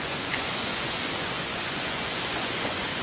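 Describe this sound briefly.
Evening woodland ambience: a steady high-pitched insect drone.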